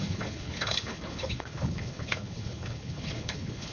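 Sheets of paper rustling and tapping on a tabletop as they are handled and turned over, an irregular scatter of short soft clicks over a low steady room hum.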